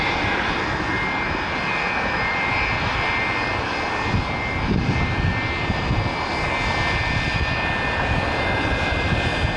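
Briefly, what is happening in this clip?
Jet engine noise from a Delta Boeing 737 climbing out after takeoff.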